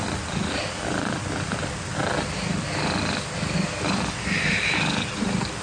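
Domestic cat making a soft, rhythmic rumble with each breath, which the owner calls snoring.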